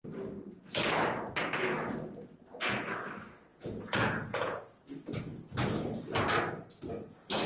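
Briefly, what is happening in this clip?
Table football (foosball) being played fast: an irregular run of sharp knocks and clacks from the ball being struck by the rod-mounted players and bouncing off the table walls, with a few louder slams.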